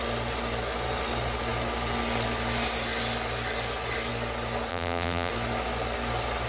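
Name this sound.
belt sander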